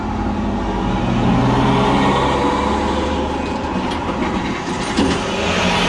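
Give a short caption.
Heavy trucks' diesel engines swelling and fading as they pull through the toll booths, over the steady running of nearby vehicles, with a few short sharp sounds in between.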